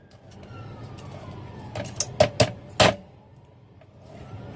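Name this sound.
knife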